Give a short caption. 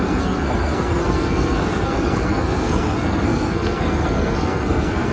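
Car on snow tyres moving slowly over packed snow, heard from inside the cabin: a steady low rumble of engine and tyre noise with no change in pitch.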